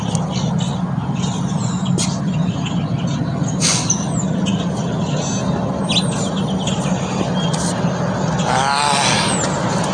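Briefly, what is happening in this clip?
Steady outdoor background rumble, like distant traffic.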